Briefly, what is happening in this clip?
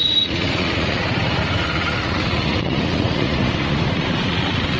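Steady vehicle and road noise: an engine running while moving along a road.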